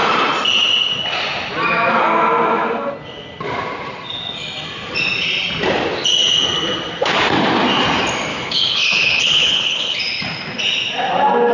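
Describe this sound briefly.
Badminton rally in a reverberant indoor hall: sharp racket strikes on the shuttlecock at irregular intervals, with voices in the background.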